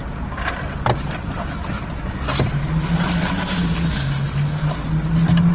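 Eating sounds: chewing and a crumpled paper napkin rustling, with a few short clicks of handled paper. A low steady hum comes in about two and a half seconds in and grows slightly louder.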